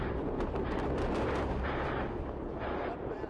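Weapons fire: a rapid, irregular series of shots and blasts over a steady low rumble.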